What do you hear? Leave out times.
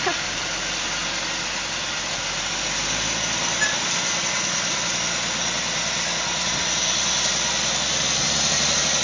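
John Deere 7930 tractor's six-cylinder diesel and the grain truck's engine running steadily under load as the tractor pulls the stuck truck out of the mud on a chain.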